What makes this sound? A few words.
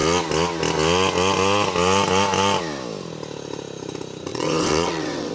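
chainsaw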